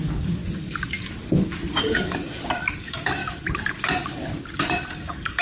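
A spoon stirring a pot of fish-sauce dipping sauce, clinking lightly and irregularly against the pot's side.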